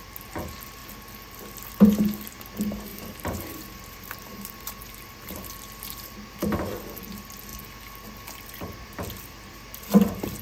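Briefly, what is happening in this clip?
Thick chickpea curry simmering in a pan.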